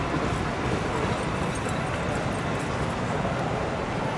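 Steady background noise of a busy indoor exhibition hall: a low hum with a faint crowd murmur.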